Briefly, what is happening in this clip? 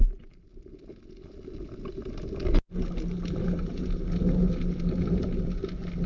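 Underwater sound picked up by a camera in a housing on a night dive.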